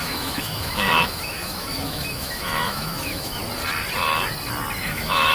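Insects trilling steadily at night, with short animal calls repeating every second or two.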